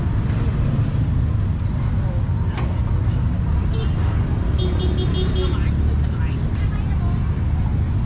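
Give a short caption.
Roadside street traffic: a steady rumble of motorbike and car engines going by, under background voices.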